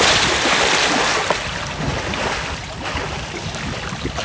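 Water splashing around an elephant wading in a waterhole: a burst of splashing that dies away after about a second and a half. A low wind rumble on the microphone runs underneath.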